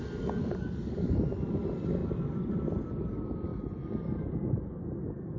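Kingtech K-30TP model turboprop and its two-blade propeller running at low throttle as the model plane comes in to land. A thin turbine whine slides slowly down in pitch over a steady low rumble.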